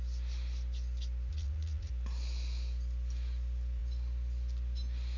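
A steady low hum runs throughout, with a few faint soft strokes of a paintbrush brushing paint onto paper; the clearest stroke comes about halfway through.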